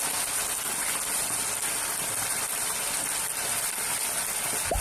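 Chicken wing drumettes deep-frying in hot oil in a pot, giving a steady sizzle. There is one sharp click near the end.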